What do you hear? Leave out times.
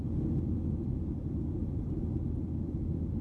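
Steady low rumble of a Boeing 737-800 in flight, its CFM56-7B engines and the rushing air heard from inside the passenger cabin.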